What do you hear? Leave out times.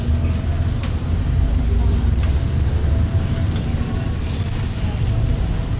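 Steady outdoor background noise: a low rumble under a high hiss, with a faint held tone and a few faint clicks.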